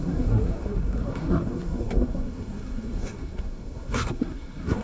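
Low rumbling handling noise from a handheld camera being moved around, with a couple of short knocks near the end.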